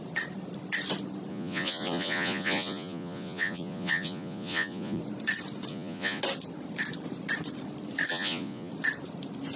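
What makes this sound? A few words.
paint drips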